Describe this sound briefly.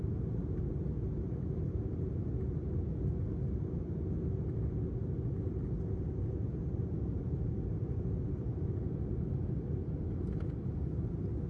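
Steady cabin noise inside an Airbus A321 in flight: an even, deep roar of engines and airflow, with a faint steady hum and a couple of faint clicks.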